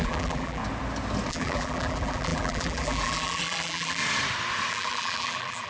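MGF roadster on the move: steady engine and road rumble, then about three seconds in an engine note that rises and falls in pitch before fading away toward the end.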